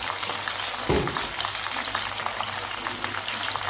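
Rice-paper spring rolls deep-frying in a pan of hot oil, the oil crackling and popping steadily. A single dull thump about a second in.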